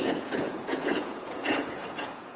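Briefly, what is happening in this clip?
Gravel bike tyres rolling over a steel grating bridge deck.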